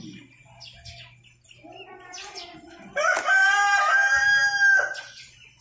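A rooster crowing once, a single call of about two seconds starting a little after two and a half seconds in.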